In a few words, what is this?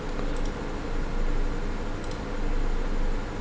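computer mouse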